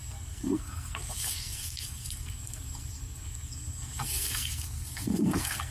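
Hand paddle of a small wooden canal boat dipping and pulling through the water, with scattered splashes and drips and two dull thuds, about half a second in and again near the end.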